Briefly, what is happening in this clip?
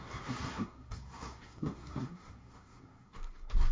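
Cardboard shipping box and its foam packing being opened and handled: scattered knocks, thumps and rustles.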